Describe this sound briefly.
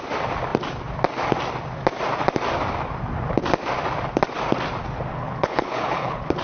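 WECO 'City of Heroes' compound of three pre-fused consumer firework batteries firing continuously.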